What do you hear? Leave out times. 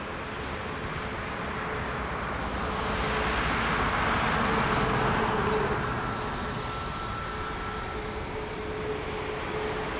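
Boeing 737 MAX 8 taxiing with its CFM LEAP-1B jet engines at idle: a steady engine whine over a rushing noise that rises and falls in slow waves.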